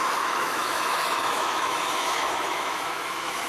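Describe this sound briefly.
Gas torch burning with a steady hiss, heating a steel door-bottom panel for lead loading.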